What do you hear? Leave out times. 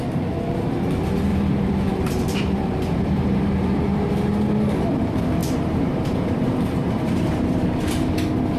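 Inside a moving bus: a steady low rumble of the engine and running gear.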